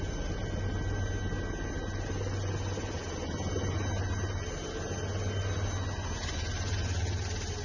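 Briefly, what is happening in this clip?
Helicopter rotor and turbine engine running steadily, heard from inside the cabin: a loud low drone that swells and eases slightly, with a faint steady whine above it.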